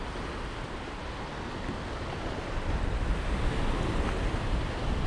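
Small waves washing and breaking on a shallow shore, with wind rumbling on the microphone. It gets a little louder about halfway through.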